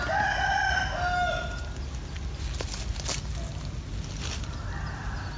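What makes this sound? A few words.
rooster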